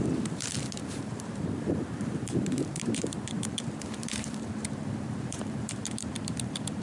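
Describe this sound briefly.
Antler pressure flaker pushing small flakes off the edge of an agatized coral Clovis point held in a leather pad: a long series of sharp, irregular clicks as flakes pop off, with some softer scraping and rustling of the hands and pad in between.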